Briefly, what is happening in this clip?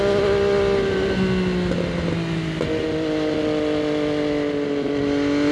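MV Agusta Dragster 800 RR's three-cylinder engine through a Fresco Trio Corse exhaust fitted with its dB killer, heard from the rider's seat. The revs sag.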